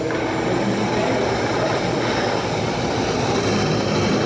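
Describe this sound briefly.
A shop machine switches on abruptly and runs loudly with a steady whir.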